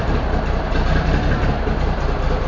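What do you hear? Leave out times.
International 9370 semi truck's diesel engine running with no mufflers, exhausting straight out the sides, at its first start after restoration. It runs steadily.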